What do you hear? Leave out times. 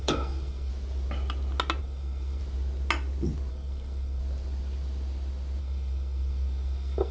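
Beer being poured from an aluminium can into a glass beer mug, with faint fizzing and several short clinks and knocks of the can and glass being handled and set on the table. A steady low electrical hum sits underneath.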